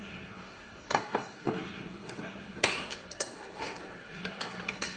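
Irregular clattering clicks and knocks, roughly a dozen, beginning about a second in, the loudest near the middle, over a low steady background hum.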